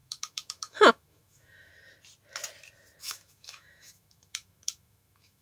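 Repeated clicks of a small UV torch's push-button switch being pressed over and over while the torch fails to light, its batteries flat. About half a second in there is one short vocal sound that falls in pitch.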